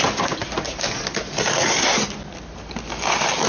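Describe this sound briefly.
Brown packing tape on a cardboard box being cut and ripped open, in about five short scratchy bursts.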